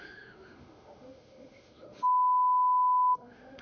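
A censor bleep: one steady, high beep lasting about a second, a little past halfway, with all other sound cut out while it plays, masking a word. A voice is heard before it.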